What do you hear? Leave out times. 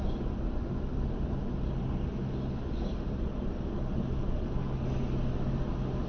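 Waratah A set electric train running between stations: a steady low hum over the rumble of wheels on track, with a few faint short high chirps.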